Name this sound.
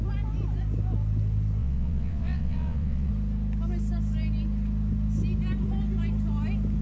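sports car engine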